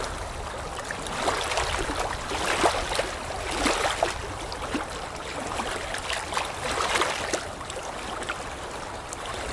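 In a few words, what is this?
boat wake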